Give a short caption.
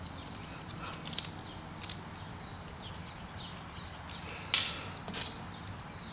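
Small metal barrel standoffs being handled and hand-deburred: light metallic clicks and faint scraping.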